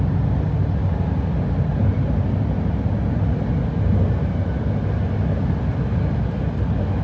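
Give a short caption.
BART train heard from inside the passenger car while running along the track: a steady, loud rumble of wheels on rail and car body.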